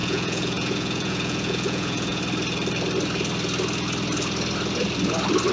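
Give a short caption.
Corn husker-sheller running under load, driven by a single-cylinder diesel engine at a steady speed.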